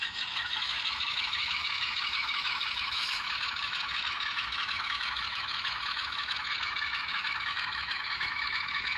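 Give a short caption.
HO scale Alco RS11 model diesel locomotive running along the layout track, giving a steady rattling clatter with a whir from its motor and wheels.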